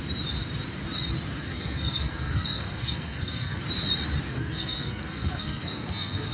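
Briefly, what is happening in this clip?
Crickets chirping at night in a steady, even rhythm of short high chirps, over a low background rumble.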